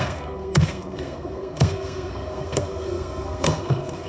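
Green slime being pressed and slapped by hand on a wooden tabletop: sharp, sticky smacks and pops, about five of them roughly a second apart, with smaller ones near the end.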